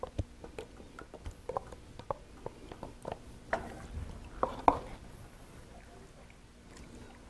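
A wooden spoon scraping thick sauce out of a plastic tub into a skillet and stirring it: faint scattered taps and clicks against the tub and pan, with a few louder knocks about three and a half and four and a half seconds in.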